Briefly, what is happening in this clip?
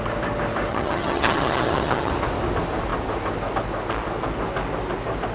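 Ambient sound of a press event under the news footage.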